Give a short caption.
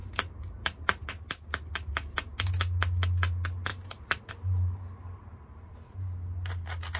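A small hammerstone tapping and rubbing along the edge of a hornstone (chert) biface.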